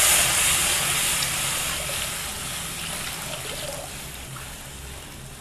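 Water poured into a hot pan of sautéed coconut, onion and tomato masala, hissing and steaming loudly at first, then dying away steadily as the pan cools.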